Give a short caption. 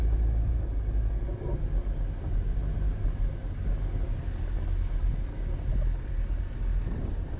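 Vehicle driving on a dirt road.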